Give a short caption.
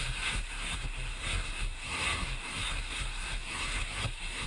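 Offshore performance powerboat running steadily at speed: a constant low engine drone under a loud rush of wind and water over the bow deck.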